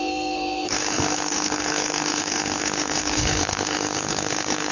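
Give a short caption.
CDI test rig running a repaired BRT CDI unit for an old Honda Vario: a loud electric hum with hiss.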